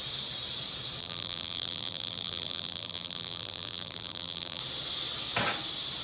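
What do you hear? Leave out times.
Bamboo-stick cutting machine running with a steady high whine and a low hum.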